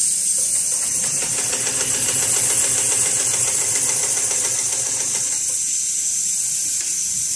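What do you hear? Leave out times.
HighTex 733CS extra-heavy-duty walking-foot industrial sewing machine stitching through a thick multi-ply polyester lifting sling.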